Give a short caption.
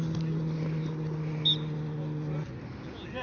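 A motor's steady hum holds one pitch.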